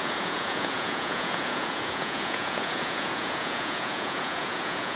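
Creek in full flood, running at about 2200 cfs near its peak: a steady, dense rush of fast brown floodwater that does not let up.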